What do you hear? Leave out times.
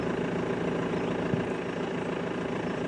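A steady engine hum, like a vehicle idling.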